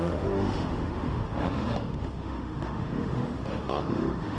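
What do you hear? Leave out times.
A motocross bike's engine racing, its pitch rising and falling over and over as the rider throttles up and down the track, heard from a helmet camera with wind noise over it.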